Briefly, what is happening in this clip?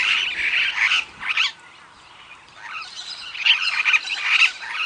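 Superb parrots calling.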